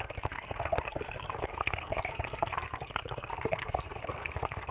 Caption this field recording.
Flowing stream caused by snow melt near Eastman Hall, Recorded with a hydrophone